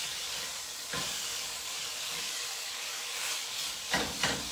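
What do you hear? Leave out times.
Ground lamb sizzling steadily in a stainless steel frying pan as a wooden spoon stirs and breaks up the still partly frozen meat.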